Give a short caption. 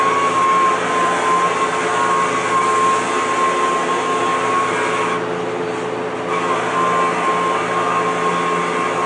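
Handheld electric rotary sander-polisher with a foam backing pad sanding the resin-and-fibreglass surface of a surfboard: a steady high motor whine over a sanding hiss.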